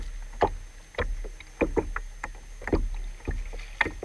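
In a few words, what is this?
water on hull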